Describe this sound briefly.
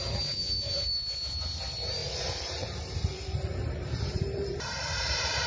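Freewing F-22 radio-controlled jet's 90mm electric ducted fan whining in flight.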